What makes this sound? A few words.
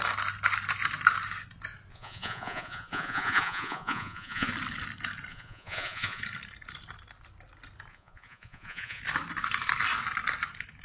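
aluminium foil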